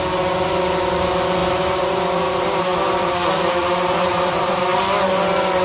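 DJI Phantom 2 Vision Plus quadcopter in flight: its four brushless electric motors and propellers make a steady buzzing whine of several tones together. The pitch wavers in the middle and shifts again near the end as the drone manoeuvres.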